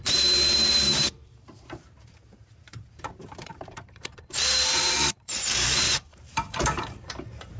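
Milwaukee cordless electric ratchet with a deep 10 mm socket, running in three short bursts with a steady high whine as it zips off small 10 mm nuts. One burst of about a second comes right at the start, then two shorter bursts back to back about halfway through, with faint clicks of handling between.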